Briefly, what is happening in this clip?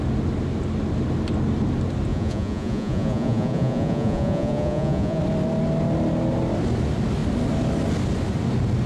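Steady engine and wet-tyre road noise inside a Subaru Impreza's cabin, driving in heavy rain.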